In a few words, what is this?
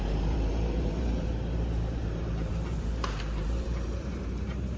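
fire truck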